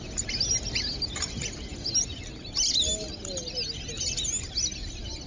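A flock of wetland birds chirping and calling, with many short high chirps overlapping and a lower call about two and a half seconds in, over a low rumble.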